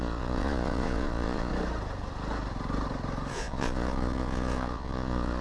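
Honda CRF300 Rally's single-cylinder four-stroke engine chugging at low revs as the bike climbs a rough, rocky track, with a couple of sharp knocks about three and a half seconds in.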